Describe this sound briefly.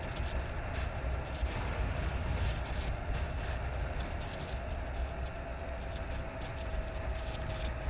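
Harley-Davidson LiveWire electric motorcycle under way.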